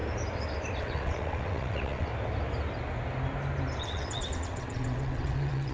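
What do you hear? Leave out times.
Wild birds chirping and calling in scattered short phrases over a low rumble of road traffic.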